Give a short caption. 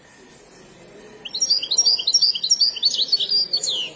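European goldfinch singing.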